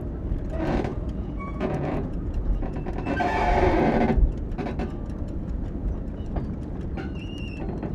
Innerstaden, Visby, Sweden - Harbor squeak
Squeaking metal constructions in Visby harbor. Flag masts are ticking on background.
26 October 2014, ~17:00